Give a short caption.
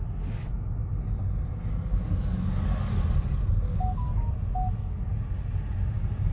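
Car interior road noise while driving slowly: a steady low rumble of engine and tyres heard from inside the cabin.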